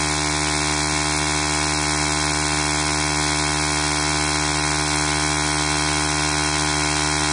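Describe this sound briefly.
Small electric air pump salvaged from a jump-starter booster pack and rigged to a Skil cordless drill, running at a steady, unchanging pitch with a hum and buzz.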